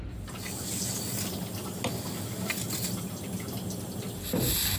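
Butane hissing as it is pushed from a lighter-gas refill can through its nozzle into a Thermacell cartridge's valve. A click comes about two seconds in, and a louder knock near the end.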